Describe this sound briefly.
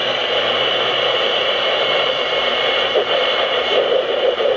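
Sony ICF-A15W clock radio on the AM band giving steady static hiss while the dial is tuned between stations. It picks up a lot of interference, which the owner puts down to the computer equipment around it.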